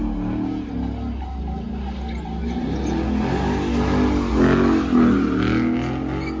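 Car engine revving, its pitch rising and falling, over a steady low engine rumble.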